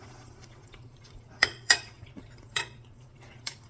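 Chopsticks clinking against porcelain bowls and plates while serving at a meal: four sharp clinks, the loudest a little under two seconds in, over a steady low hum.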